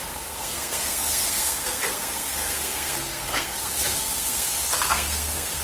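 Steady hiss with a low rumble underneath that swells near the end, and a few faint clicks.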